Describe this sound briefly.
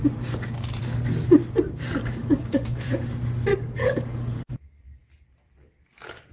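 A person chuckling in short, repeated bursts over a steady low hum.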